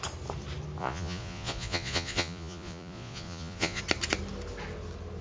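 Steel utility scissors handled and worked open and shut, giving a run of faint, short metallic clicks, bunched about one and a half seconds in and again about three and a half seconds in.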